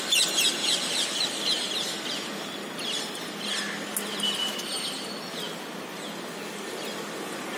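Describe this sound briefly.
Rose-ringed parakeets calling.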